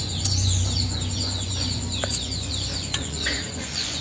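Small birds chirping over and over in short, high, falling notes, over a low steady hum, with a couple of faint clicks in the middle.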